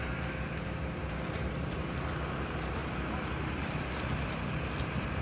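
Heavy diesel engine of a concrete pump truck running steadily at a concrete pour, a constant low rumble.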